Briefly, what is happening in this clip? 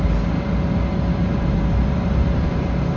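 Steady running noise inside a Bombardier Flexity light-rail car moving along the track: a low rumble with a constant whine of several steady tones over it.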